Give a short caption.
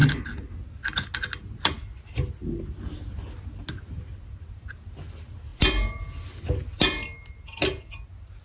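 Scattered sharp clicks and knocks as the parts of a Snider-Enfield rifle are handled and fitted back together.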